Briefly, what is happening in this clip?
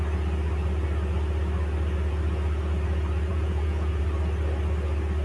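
A steady low hum, unchanging throughout.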